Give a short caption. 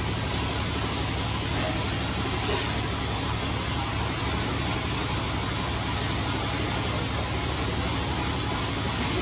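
Steady low mechanical hum under an even hiss.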